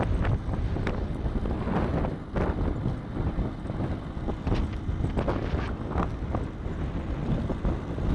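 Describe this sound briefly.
Yamaha RX100's two-stroke single-cylinder engine running while the motorcycle is ridden, under heavy wind buffeting on the microphone.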